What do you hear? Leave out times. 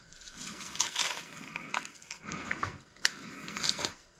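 Wet tearing, crackling and squishing as a yellow perch is pulled apart by hand, its skin and meat peeled back off the spine, with irregular clicks and rustles.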